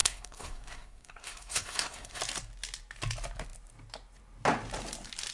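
Plastic shrink-wrap and the wrapper of a hockey card pack crinkling and crackling as a hobby box is unwrapped and the pack is pulled out by hand, with a louder crackle about four and a half seconds in.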